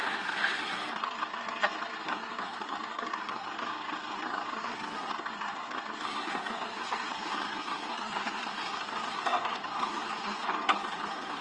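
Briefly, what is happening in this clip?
Ursus tractor's diesel engine running steadily while its front loader lifts a bucket of lime over a spreader.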